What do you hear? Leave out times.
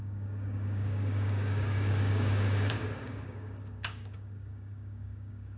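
Teka pull-out cooker hood's extractor fan switched on with a click at its rocker switch.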